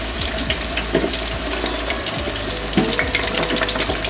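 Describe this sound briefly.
Hot oil in a deep fryer bubbling and sizzling steadily as cornstarch-dusted chicken wings fry, with scattered pops and crackles.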